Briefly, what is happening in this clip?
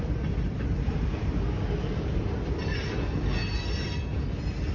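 Freight train cars rolling past over the crossing, a steady rumble of steel wheels on rail.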